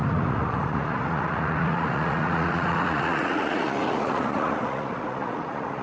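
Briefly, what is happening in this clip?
Street traffic: a motor vehicle passing by.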